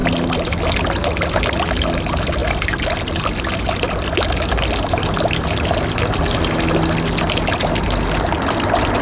zürich 8 - zolliker-/ecke altenhofstrasse, brunnen
zolliker-/ecke altenhof-strasse